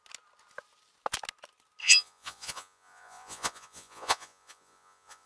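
Scattered light clicks and knocks of household items being handled and moved around on closet shelves, with one brief high-pitched sound about two seconds in as the loudest moment. The handling stops a little after five seconds in.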